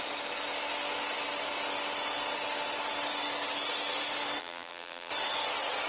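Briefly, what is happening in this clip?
Electric rotary polisher running steadily with its pad pressed on a ceramic floor tile: an even motor whine over the rubbing of the pad on the tile as scratches are polished out of the tile surface.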